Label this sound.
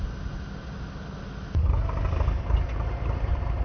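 bulldozer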